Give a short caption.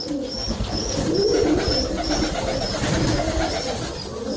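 A flock of Alföldi-Körösi tumbler pigeons cooing, many rolling coos overlapping without pause. A faint series of short high chirps repeats over them, with an occasional brief clatter.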